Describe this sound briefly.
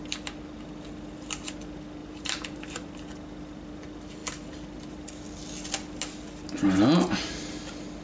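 Masking tape being peeled and crinkled off a painted plastic model part by hand, with scattered small clicks of metal tweezers and short stretches of soft rustling.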